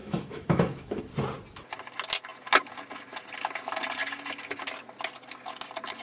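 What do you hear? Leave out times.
Scissors scraping along packing tape on a cardboard box in a few strokes.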